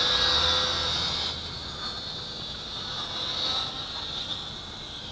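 SJRC X300-1C quadcopter's motors and propellers whining overhead, the steady high pitch swelling and easing with throttle. It turns fainter about one and a half seconds in as the quad flies farther off.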